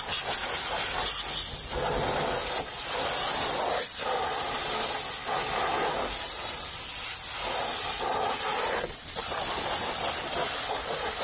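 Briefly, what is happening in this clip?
Pressure-washer lance spraying a high-pressure water jet onto a truck's steel wheel rim and tyre: a steady loud hiss, its splatter changing in tone as the jet moves over rim, tyre and wet ground.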